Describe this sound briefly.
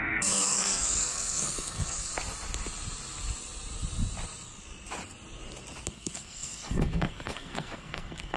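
Small toy quadcopter's propellers whirring at full throttle as it lifts off and climbs away, the whir slowly fading as it gains height.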